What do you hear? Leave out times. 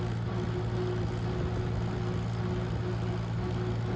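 Old tractor engine running steadily at an even speed, a constant engine drone with no change in pitch.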